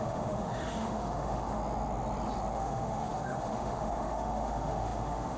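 A few faint, short calls from waterfowl (ducks and swans) on a pond, over a steady even rushing background.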